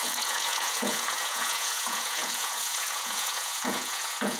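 Curry leaves and fried shallots sizzling in hot coconut oil in a pan, stirred with a wooden spoon, with short sharp scraping sounds through the steady hiss and a few louder ones near the end.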